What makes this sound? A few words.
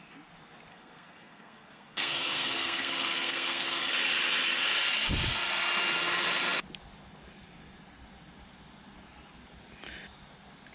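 angle grinder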